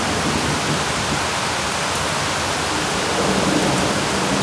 Mariahoeve, Den Haag, Nederland - onweer in de ochtend